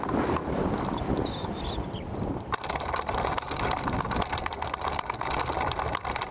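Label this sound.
hang glider wheels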